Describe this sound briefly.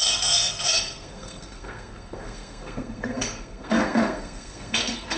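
Stainless steel parts of a Sunmile SMG33 electric meat grinder (grinding head, auger, cutting plate, trays) clinking, scraping and knocking as they are handled and fitted together during assembly, in scattered bursts of ringing metallic clinks.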